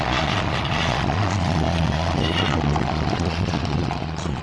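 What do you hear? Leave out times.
Diesel engine of a Mercedes-Benz 1313 truck, fitted with a 1518 engine, running at low revs as the loaded truck pulls slowly away.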